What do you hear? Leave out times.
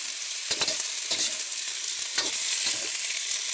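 Cabbage, carrots and green beans sizzling loudly in a steel wok over a hot wood fire, with a metal spatula scraping and clinking against the pan many times as they are stir-fried.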